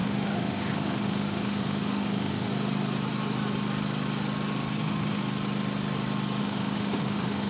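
Engine of the vehicle being ridden, running steadily at an even speed.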